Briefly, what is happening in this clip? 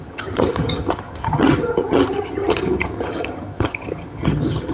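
Two people biting and chewing oven-roasted chicken wings and leg pieces, close to the microphone: crisp skin crunching and wet mouth sounds in irregular clicks.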